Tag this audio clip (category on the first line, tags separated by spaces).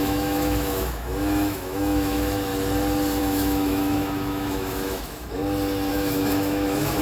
Sound effects > Human sounds and actions
mower grass